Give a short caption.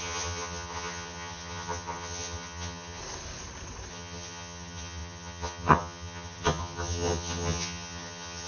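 An egg frying in a pan: a faint, steady sizzle.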